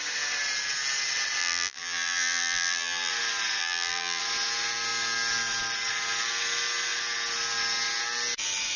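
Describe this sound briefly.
Angle grinder with an abrasive cut-off disc cutting through the steel outer ring of an old locomotive bearing.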